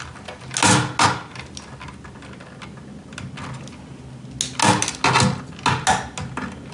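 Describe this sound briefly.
Irregular clicks and clacks of small metal parts being handled as a new speaker terminal and its wires are fitted into the back panel of an opened amplifier.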